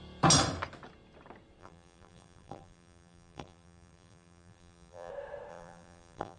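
A door shuts with a loud thud just under half a second in, followed by scattered light knocks and clicks, a brief rough sound later on, and a few sharp clicks near the end.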